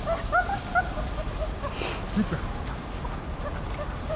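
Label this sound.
dog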